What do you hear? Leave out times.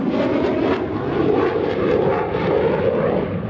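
F/A-18F Super Hornet's twin jet engines: a loud, continuous jet roar during a display flight.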